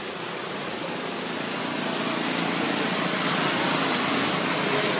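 Steady rushing background noise that grows louder about two seconds in, with no animal calls.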